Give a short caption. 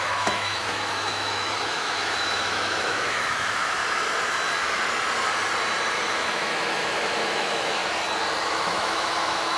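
Heat gun running steadily, blowing hot air with an even rushing noise.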